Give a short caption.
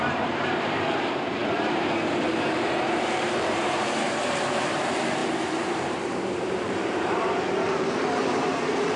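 A pack of dirt-track sport modified race cars running at racing speed: loud, continuous engine noise that swells and fades as the field comes past and goes round the oval.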